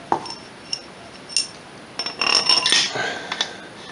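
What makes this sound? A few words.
bolts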